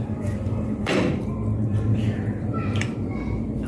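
Metal forks clinking and scraping against ceramic plates as cake is eaten: a few short, sharp clinks, the loudest about a second in, over a faint steady hum.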